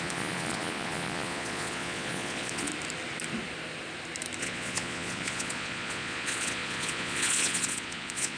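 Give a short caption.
A Shih Tzu chewing and mouthing a plastic cracker wrapper: irregular crinkles and clicks of the plastic throughout, over a steady low hum.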